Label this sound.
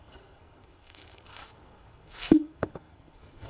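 plastic bottle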